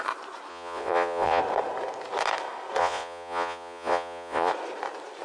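Wet slate being chewed: a run of sharp, irregular crunches and crackles, about a dozen in all, some in quick pairs.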